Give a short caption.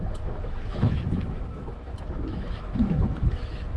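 Wind rumbling on the microphone over water moving around a small boat at sea, with a few faint clicks.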